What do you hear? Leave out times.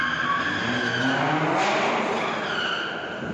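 Cars drifting and doing donuts on concrete: tires squealing in high, wavering tones and engines revving up and down.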